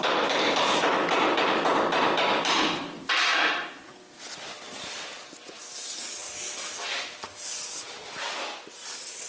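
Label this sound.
sheet metal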